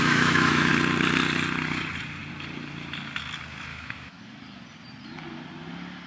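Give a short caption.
Motorcycles accelerating hard in drag runs, engines revving up and getting louder as they approach and pass close by. Several short runs follow one another, each cutting off suddenly.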